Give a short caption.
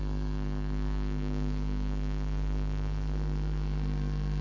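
Steady electrical mains hum, a low buzz with many overtones that never changes.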